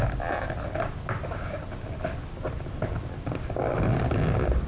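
Hands prying at a small cardboard trading-card box: scattered clicks and taps, then a louder stretch of scraping, rustling cardboard near the end.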